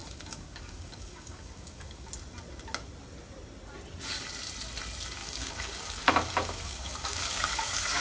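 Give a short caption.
Minced garlic sizzling softly in hot oil in a stainless steel pot.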